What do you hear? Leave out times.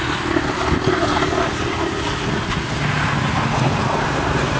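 Background motor vehicle engine noise.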